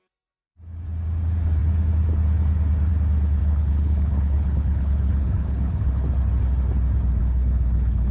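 Engine and exhaust of a hot-rodded 1937 Plymouth pickup truck heard from inside the cab while driving: a loud, steady low drone that starts about half a second in.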